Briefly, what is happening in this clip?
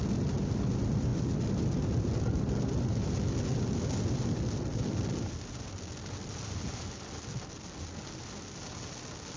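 Heavy rain drumming on a car's windscreen and roof, heard from inside the car.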